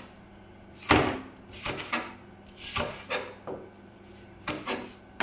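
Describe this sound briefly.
Chef's knife slicing green chili peppers on a plastic cutting board.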